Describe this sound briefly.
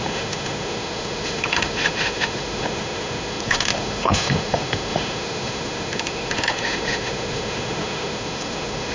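Small steel screws and a screwdriver clicking and clinking as screws are driven into a PoE daughtercard on a router's motherboard. The clicks come scattered and irregular.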